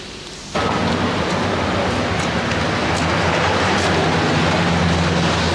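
Street traffic noise: a steady rush with a low engine hum that starts abruptly about a second in and swells a little around five seconds in, as of a vehicle passing.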